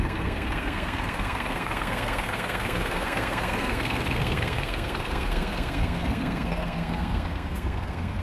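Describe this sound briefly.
Road traffic: vehicles passing along a street.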